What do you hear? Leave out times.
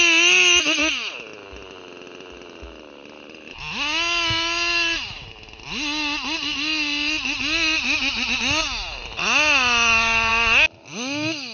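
Husqvarna 390 chainsaw's two-stroke engine revving up and down in several bursts, its pitch dipping and recovering as it works, with quieter idling gaps between.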